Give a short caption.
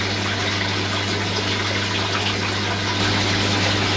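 Aquarium filtration running: a steady rush of moving water over a constant low electrical hum from the pump. The texture shifts slightly a few times.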